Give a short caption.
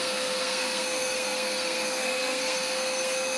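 Hoover SmartWash upright carpet washer running steadily, its motor giving a constant whine over the rush of suction.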